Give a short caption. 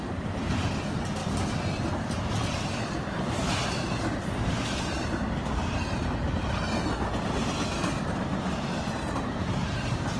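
Double-stack container freight train passing close by: the steel wheels of the well cars rumble steadily on the rails with a regular clacking over the rail joints.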